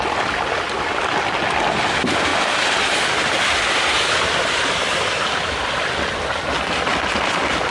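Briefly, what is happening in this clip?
Dry fish-feed pellets pouring from a sack into a large aluminium basin, a steady granular hiss.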